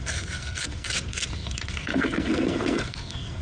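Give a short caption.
A nylon brush scrubbing the plastic parts of a bicycle grip shifter in a tub of soapy water: bursts of rapid brushing strokes.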